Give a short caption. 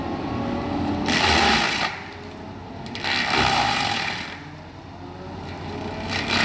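Denis Cimaf 150e forestry mulcher head on an excavator grinding down a standing pine trunk from the top.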